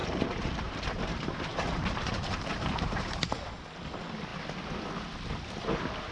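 Rumbling wind buffeting the microphone, with scattered sharp clicks and crackles.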